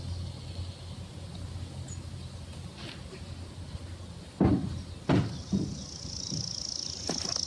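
Footsteps on grass right beside the microphone: two sharp thumps about two-thirds of a second apart, then a few fainter ones. A steady high buzz comes in near the end.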